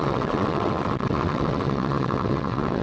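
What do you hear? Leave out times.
Steady road and wind noise of a moving vehicle.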